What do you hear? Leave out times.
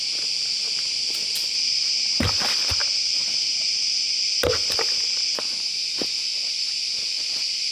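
A steady, high insect chorus drones throughout.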